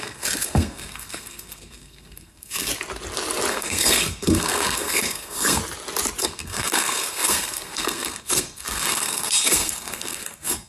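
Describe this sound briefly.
Glossy slime with clay and glitter mixed in, squished, folded and stretched by hand, giving irregular sticky squelches and crackles.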